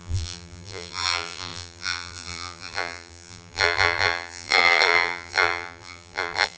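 Hands rolling a flour tortilla wrap on a ceramic plate: soft rubbing and rustling, with a few scrapes and knocks of the plate on the countertop. The handling is loudest about three and a half to four and a half seconds in.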